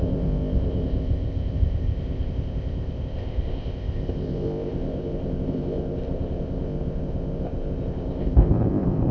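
Wind rushing over a GoPro Hero 4 Black's microphone while the camera flies on a paraglider pilot: a steady low rumble of air noise.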